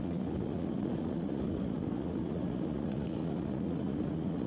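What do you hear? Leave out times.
Steady cabin drone of an Airbus A330-300 airliner in flight: engine and airflow noise heard from inside the cabin, with a few faint ticks.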